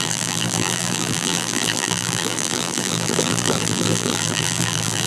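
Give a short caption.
Wire whisk stirring creamed ghee and sugar in a bowl, with faint soft scraping strokes, over a steady low hum.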